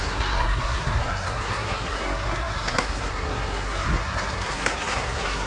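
Steady wind rumble on the microphone mixed with the wash of moving water.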